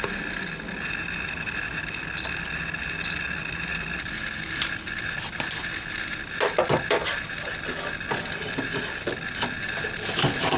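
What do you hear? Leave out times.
Brother NV2600 embroidery machine.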